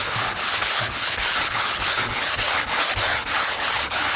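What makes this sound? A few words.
sandpaper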